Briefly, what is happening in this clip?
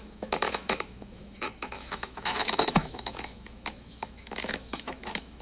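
Handling noise from a phone camera being picked up and repositioned: a quick run of clicks, taps and rustles.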